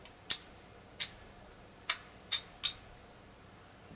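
Casino chips clicking against one another as they are picked up and stacked by hand while being counted: about seven sharp clicks, irregularly spaced, over the first three seconds.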